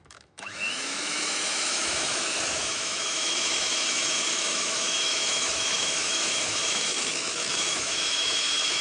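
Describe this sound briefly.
A few light clicks.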